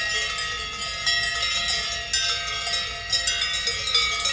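Several cowbells clanking irregularly at different pitches, their tones ringing on and overlapping.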